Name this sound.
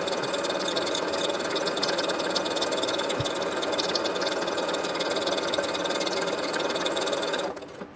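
sewing machine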